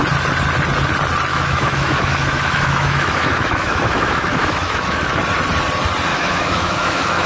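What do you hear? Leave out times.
Evinrude outboard motor running at speed under load while towing an inflatable tube, its steady drone mixed with the rush of the boat's wake and wind buffeting the microphone. The engine note shifts a few times.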